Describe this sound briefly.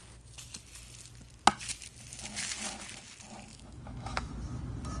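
Scissors cutting a slime-filled balloon stress ball: faint snips.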